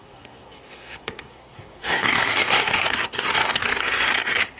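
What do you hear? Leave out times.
Long fingernails scratching and tapping on the faces of tarot cards. A few light taps and soft rustles come first.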